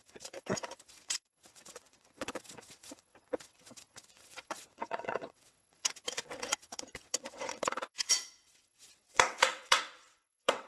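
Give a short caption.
Irregular metallic clinks and knocks as parts and tools are handled against a milling machine's metal body.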